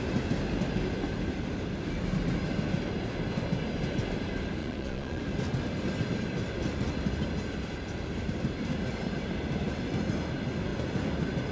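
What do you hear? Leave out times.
Wagons of a long mixed freight train rolling past steadily, wheels clattering on the rails, with a faint high ringing over the noise.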